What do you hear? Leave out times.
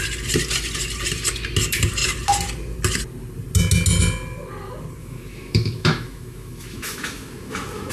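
An egg cracked sharply on the rim of a stainless steel bowl.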